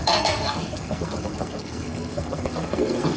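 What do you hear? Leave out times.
A wooden spatula stirring chicken masala as it cooks in a pot on the stove, with a few sharp knocks of the spatula against the pot.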